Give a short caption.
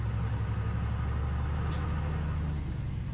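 Semi truck's diesel engine accelerating up through several gears, heard from inside the cab. The engine's pitch climbs in a few pulls with short breaks between them, and a high whistle rises and falls with each pull.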